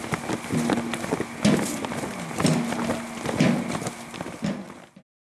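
A column of people walking through long grass: irregular footfalls, with small clicks and rattles from the gear they carry. The sound cuts off suddenly to silence about five seconds in.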